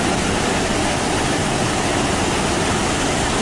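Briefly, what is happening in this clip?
A waterfall's white water rushing in a steady, even wash of noise.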